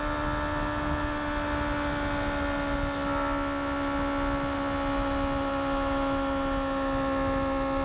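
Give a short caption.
Yamaha FZR250R's 250 cc inline-four engine running at high revs under way, with wind rush over the rider's seat.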